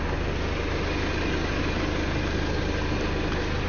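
Jeep Patriot's four-cylinder engine idling steadily, a low even rumble.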